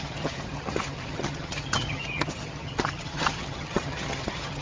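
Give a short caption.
Footsteps of a person walking along a dirt path through dense undergrowth, with frequent short crackles and brushes as feet and body push through leaves and stems.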